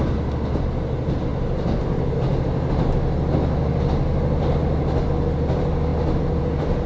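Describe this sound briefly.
Onboard running sound of a KiHa 40 diesel railcar: the diesel engine's steady low drone over the rumble of the wheels on the rails.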